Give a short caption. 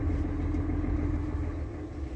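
Semi-truck's diesel engine running as the truck drives slowly, heard from inside the cab.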